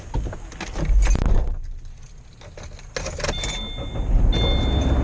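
Car keys jangling in the hand, then a single loud thump about one and a half seconds in. Near the end the key is turned in the ignition: the car's ventilation fan starts blowing and a high warning chime beeps over and over, about once a second.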